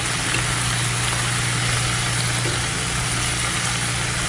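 Spinach sizzling in a hot frying pan, a steady even hiss, with a low steady hum underneath.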